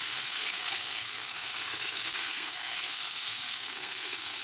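Butter sizzling steadily as it melts into hot caramelized sugar in a frying pan while it is stirred with a silicone spatula.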